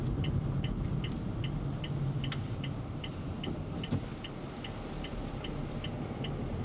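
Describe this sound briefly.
Car engine and road noise heard inside the cabin.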